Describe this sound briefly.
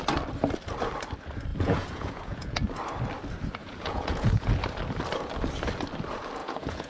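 Mountain bike riding over a rough cross-country trail: tyres on dirt, rocks and roots, with the frame and parts clattering in irregular knocks and an occasional hard thump.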